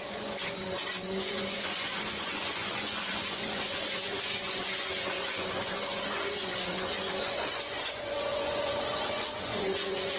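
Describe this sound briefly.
Upright vacuum cleaner running on carpet.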